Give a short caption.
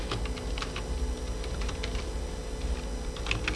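Computer keyboard being typed on: a run of irregular key clicks, some in quick bursts, over a steady low hum.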